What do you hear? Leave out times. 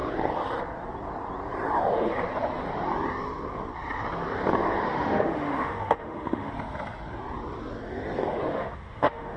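Skateboard wheels rolling and carving across a concrete bowl, the wheel roar rising and falling in pitch as the board runs through the transitions.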